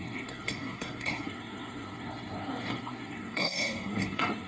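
A few light taps of a metal fork on a plate, then about three and a half seconds in a metal spoon clinks and rings against a ceramic coffee mug, with a sharp clink near the end.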